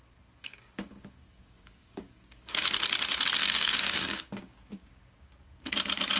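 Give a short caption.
Screws being driven out of a screwed-together lure mold box: a series of short rasping bursts of rapid clicking.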